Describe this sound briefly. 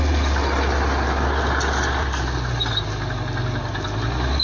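A dump truck's diesel engine running while its tipper bed unloads soil.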